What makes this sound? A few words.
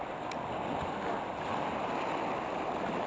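sea waves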